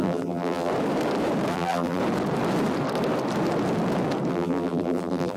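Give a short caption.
Loud, steady rush of wind on the microphone of a camera carried down a snowy ski run at speed, mixed with the hiss of sliding over snow.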